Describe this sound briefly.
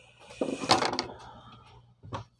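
Metal base cover plate of a coffee grinder being handled and fitted onto the housing: scattered clicks, knocks and scrapes.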